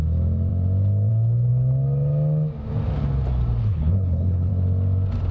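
1998 BMW M Roadster's straight-six engine accelerating hard, its pitch rising steadily for nearly three seconds. It dips briefly at an upshift in the five-speed manual, then pulls again at a lower pitch.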